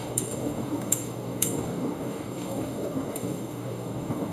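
A metal fork clinking and scraping on a plate as food is scooped up, a few light scattered clinks.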